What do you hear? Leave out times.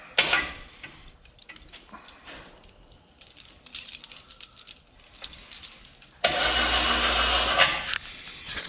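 Metal chain on a skinning gambrel clinking and jingling as a hanging raccoon carcass is handled, with scattered small knocks.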